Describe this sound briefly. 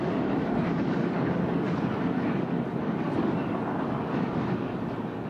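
Freight train cars (gondolas and covered hoppers) rolling past, a steady rumble of steel wheels with clicking over the rails.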